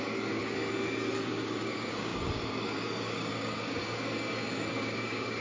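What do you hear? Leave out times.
Cleartrak/Workhorse upright vacuum cleaner running steadily as it is pushed over the floor, a constant motor hum with a steady whine, its brush roll and belt newly replaced.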